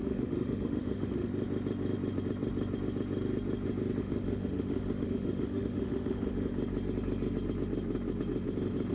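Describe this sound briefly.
Dirt bike engine idling steadily close by, its pitch holding level with no revving.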